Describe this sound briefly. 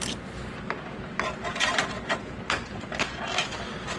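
Screws being backed out of a small-engine carburetor with a screwdriver over an aluminium pan.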